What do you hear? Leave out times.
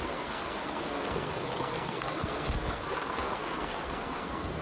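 Stream water flowing and rushing steadily.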